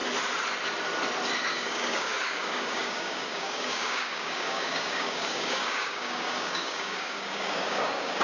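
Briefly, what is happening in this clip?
Beer bottling line running: a dense, steady mechanical noise from the bottle conveyor and rotary filler and capper.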